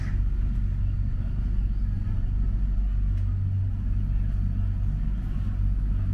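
Mitsubishi Crystal Mover C810A rubber-tyred light rail car running, heard from inside the car as a steady low rumble, with a brief click at the very start.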